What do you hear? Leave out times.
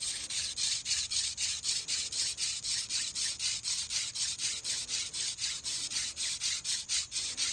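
Mullein hand-drill spindle spun back and forth between the palms in a wooden hearth board: a fast, even, rasping rub of wood on wood, the hands floating down the spindle as they drill.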